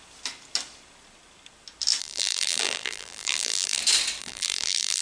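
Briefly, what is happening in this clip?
Workshop handling noise: steel framework, clamps and tools being moved and set, in irregular short bursts of scraping and clattering with sharp clicks.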